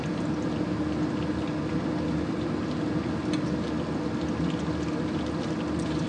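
Anchovy fritters sizzling in hot oil in a frying pan: a steady sizzle with many small pops and crackles throughout.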